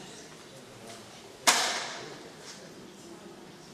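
A single sharp bang a little under one and a half seconds in, trailing off over about half a second.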